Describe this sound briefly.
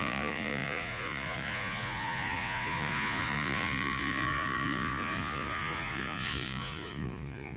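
Motorcycle engine running under way with road and wind noise, a faint whine in it slowly rising in pitch as it speeds up.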